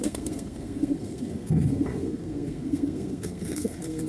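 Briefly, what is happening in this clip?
Pigeons cooing faintly and continuously.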